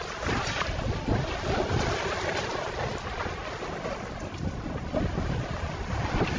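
Wind buffeting the microphone over shallow seawater washing and lapping among shoreline boulders.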